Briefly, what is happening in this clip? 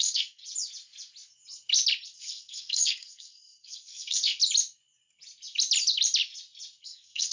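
Bar-winged prinia (ciblek) calling.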